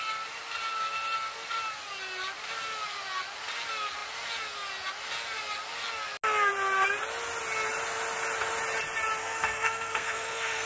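Makita chainsaw carving into a log, its motor pitch dipping and recovering over and over as the chain bites into the wood. A sudden break comes about six seconds in, after which it runs at a steady pitch.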